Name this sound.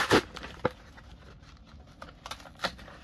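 paper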